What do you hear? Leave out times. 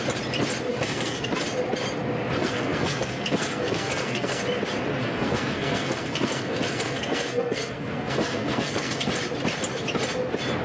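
A line of Taki 1000 tank wagons rolling steadily past, their wheels clicking over the rail joints in a continuous clickety-clack.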